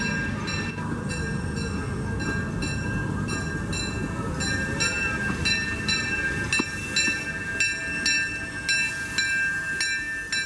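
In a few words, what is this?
steam locomotive bell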